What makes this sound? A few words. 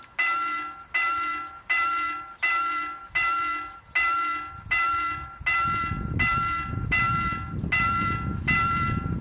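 crossing bell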